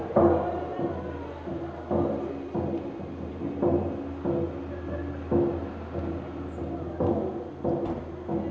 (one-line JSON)
{"title": "Rue de la Cuve, Ixelles, Belgique - Singing in the time of Corona", "date": "2020-04-24 19:32:00", "description": "A family passed in the street. The mothers was singing and playing an instrument, the father pushed the stroller, and the children were playing around.", "latitude": "50.83", "longitude": "4.38", "altitude": "67", "timezone": "Europe/Brussels"}